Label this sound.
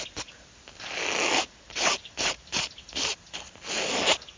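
palette knife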